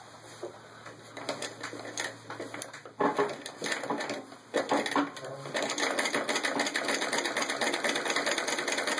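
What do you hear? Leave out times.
Antique Howe Model B treadle sewing machine stitching.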